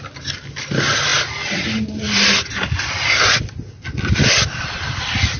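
Scraping and rubbing strokes over a plastered concrete surface, coming about once a second, typical of finishing work on fresh plaster.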